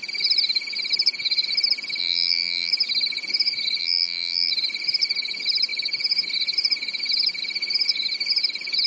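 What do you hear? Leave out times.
Steady chorus of small calling animals: one unbroken high-pitched trill.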